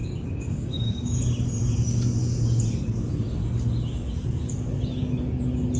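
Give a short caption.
Outdoor ambience.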